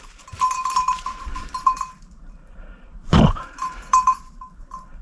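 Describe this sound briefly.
A hunting dog's collar bell jingles in irregular spells of strikes.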